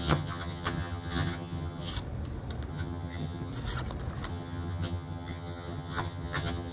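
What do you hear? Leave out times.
Trading cards being slid and flipped one by one in the hand: scattered soft flicks and taps over a steady low hum.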